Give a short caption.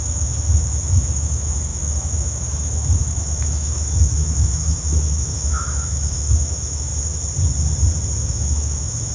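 A steady, high-pitched chorus of insects such as crickets, with a low rumble underneath. A bird gives short calls a few times, mostly in pairs.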